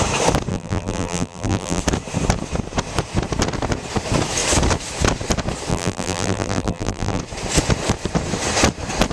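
Passenger train coach running at speed: a steady rumble with irregular knocks and rattles from the running gear, mixed with wind buffeting the microphone.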